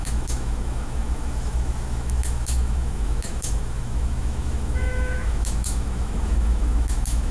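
Flashlight switch clicked over and over, a pressed-and-released double click about five times.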